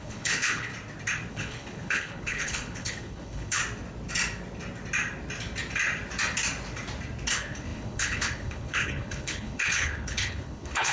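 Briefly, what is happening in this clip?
Underwood manual typewriter keys striking the paper.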